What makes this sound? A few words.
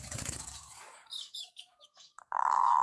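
bird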